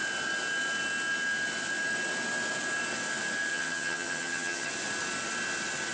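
Steady running noise of welded steel tube mill machinery: an even hiss with a steady high whine over it.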